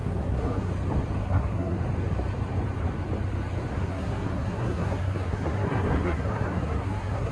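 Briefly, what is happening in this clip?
A motor vehicle's engine running steadily under way, with wind and road noise over it.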